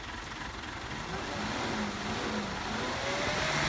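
Mitsubishi L300 pickup's engine revving hard under load, its pitch wavering and climbing over the second half, as its wheels spin in loose dirt while it is pulled on a tow rope.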